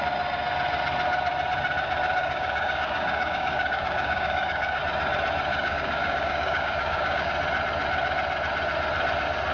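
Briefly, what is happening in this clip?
Electric tongue jack motor running as it lowers the trailer tongue: a steady geared whine that drops slightly in pitch.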